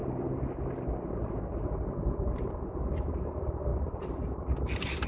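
Steady low rumble of a car running, heard from inside its cabin, with a short rustling sound near the end.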